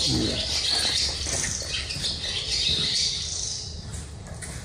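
Small birds chirping and twittering faintly in the background, with a brief low sound about half a second in.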